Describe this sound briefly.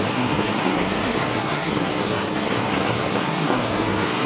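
Whitewater rapids of the Cache la Poudre River rushing over boulders, a steady loud rush of water.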